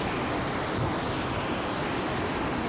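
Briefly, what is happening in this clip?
Stream water rushing loudly over a small cascade.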